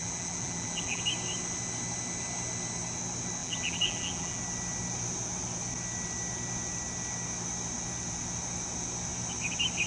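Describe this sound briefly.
Steady high-pitched night insect chorus, crickets by its sound, over a low steady hum.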